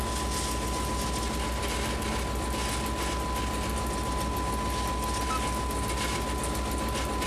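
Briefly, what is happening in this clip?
Class 661 diesel locomotive, an EMD two-stroke V16, running steadily under way, heard from inside the cab: a loud low engine drone with a steady high whine above it and scattered faint knocks from the running gear on the track.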